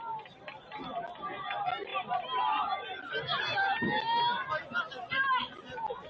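Indistinct chatter and calling from several voices of players, sideline and spectators at a soccer match, with a couple of louder calls in the second half.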